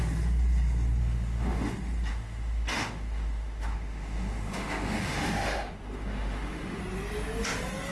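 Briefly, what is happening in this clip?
Flatbed tow truck's winch pulling a car up the tilted bed: a whining tone that slowly rises and falls in pitch over a deep rumble.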